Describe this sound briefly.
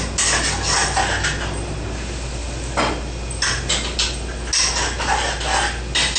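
Metal pots, pans and utensils clinking and clattering on a stovetop in scattered knocks.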